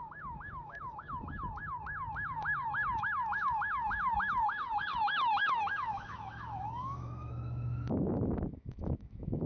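Emergency vehicle siren on its yelp setting, about four quick falling sweeps a second. About six and a half seconds in it changes to one slower rising wail that cuts off abruptly, with an engine hum underneath. Gusts of wind buffet the microphone near the end.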